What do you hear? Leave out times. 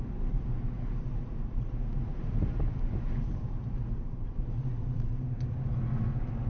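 Fiat 500 hatchback's engine heard from inside the cabin as it is driven along a winding road, running continuously with the revs dropping and picking up again several times through the bends.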